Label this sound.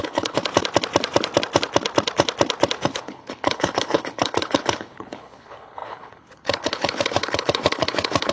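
paintball marker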